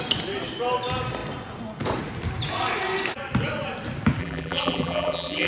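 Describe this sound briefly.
Indoor basketball game in a large sports hall: players' voices carry across the court over the ball bouncing.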